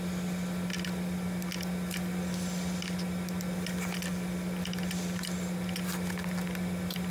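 Scattered light clicks and taps of fingers handling battery wire connectors on an RC car chassis, over a steady low hum.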